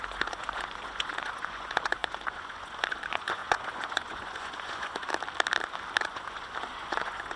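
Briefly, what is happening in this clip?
Steady rain, heard as a dense patter of sharp drop ticks over a constant hiss.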